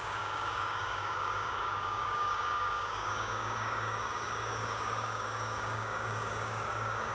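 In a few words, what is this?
ambient noise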